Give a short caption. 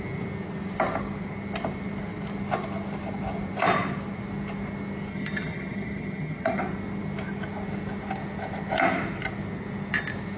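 Scattered metallic clicks and knocks, about a dozen and irregular, as a large screwdriver turns out and lifts grease caps from a stainless-steel machine plate. A steady faint hum runs underneath.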